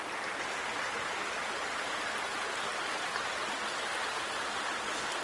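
Shallow creek running over rocks: a steady rush of flowing water.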